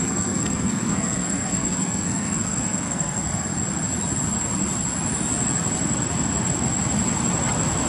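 Steady, unbroken high-pitched drone of insects (crickets or cicadas) in woodland, over a low, even background rumble.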